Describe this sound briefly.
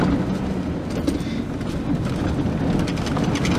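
A vehicle driving over a rough, unpaved riverbed track: steady engine and road rumble with scattered knocks and rattles.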